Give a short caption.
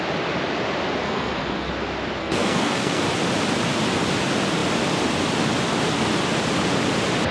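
White water of the Sauble River rushing over the rocky ledges of Sauble Falls: a loud, steady rush, with several sudden shifts in loudness and tone.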